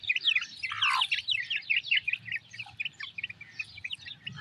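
Young chicks peeping, a steady stream of short, high chirps several times a second, each sliding down in pitch.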